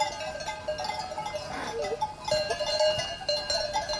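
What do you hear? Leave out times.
Cowbells on grazing cattle ringing and clanking unevenly.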